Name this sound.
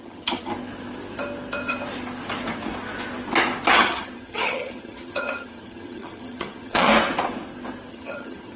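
stand mixer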